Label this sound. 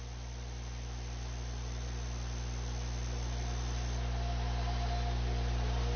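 hum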